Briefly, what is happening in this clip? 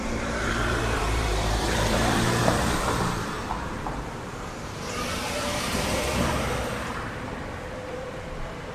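Road traffic: several cars pass one after another, each swelling and fading, over a steady background of street noise with a faint steady hum.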